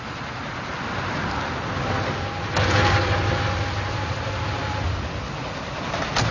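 Tatra 613's rear-mounted air-cooled V8 running as the car drives up and pulls to a stop, growing louder towards about two and a half seconds in, with a thin steady squeal for a few seconds as it brakes. A car door shuts with a sharp knock near the end.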